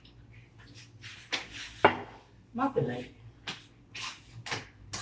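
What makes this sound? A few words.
ladle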